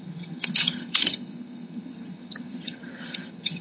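Benchmade 62T balisong trainer being flipped by hand: its metal handles and blade clicking against each other, with a quick cluster of sharp clicks about a second in and a few lighter ticks later.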